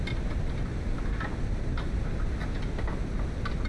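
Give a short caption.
A steady low shop rumble, with a scatter of light metallic clinks and ticks of hand tools being handled.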